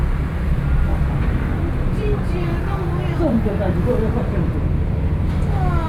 Fuji Rd., Hualien City - In front of the convenience store
In front of the convenience store, Traffic Sound, Chat, Fighter flying through
Binaural recordings
Fu'an Road, Hualien County, Taiwan, 27 August 2014, 20:06